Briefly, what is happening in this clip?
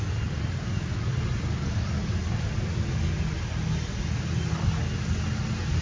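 Steady low rumble with a faint hiss over it, unbroken outdoor background noise with no clear animal calls.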